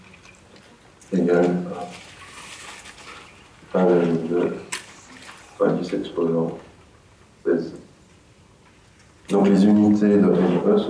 Centre, Ottignies-Louvain-la-Neuve, Belgique - A course of electricity
In the very big Agora auditoire, a course of electricity. In first, a pause, and after, the course.